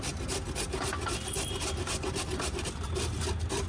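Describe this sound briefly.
A carrot being grated by hand on a stainless-steel grater over a steel plate: quick, even rasping strokes, one after another.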